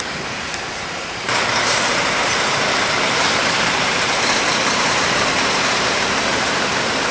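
Steady street traffic noise with no distinct engine or horn standing out, jumping abruptly louder about one and a half seconds in.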